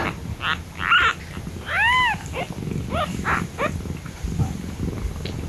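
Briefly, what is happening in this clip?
Young kittens mewing.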